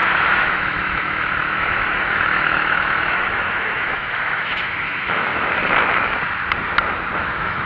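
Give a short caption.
Steady rushing road and wind noise from a bicycle being ridden along an asphalt road, picked up by a camera mounted on the bike.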